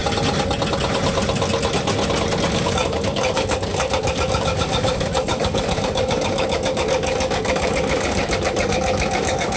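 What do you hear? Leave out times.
Excavator-mounted hydraulic rock breakers hammering on rock in rapid, steady blows, over the excavators' diesel engines running.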